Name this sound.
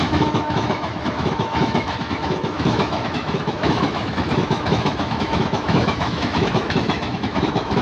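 train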